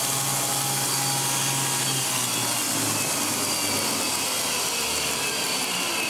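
Homemade 2x72 belt grinder running, its belt driven by a bench-grinder motor, giving a steady loud hiss. A low hum fades out about two and a half seconds in.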